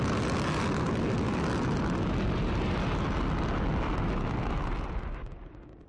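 Soyuz rocket engines at liftoff: a loud, steady rumble that dies away about five seconds in.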